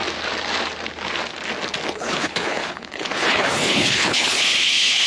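Dried shelled corn pouring out of a feed sack, a rattling hiss of kernels. About halfway through it becomes a louder, steadier rush.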